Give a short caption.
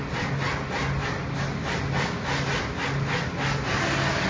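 Pneumatic upholstery staple gun firing sharp shots, some singly and some in quick strings, over a steady machine hum.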